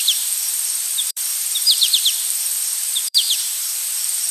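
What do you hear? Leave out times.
Insects.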